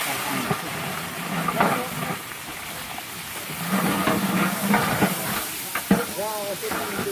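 Rice tipped from a sack into a large pot of hot oil and browned onions over a wood fire, sizzling from the moment it lands; the hiss carries on steadily while a long ladle works in the pot.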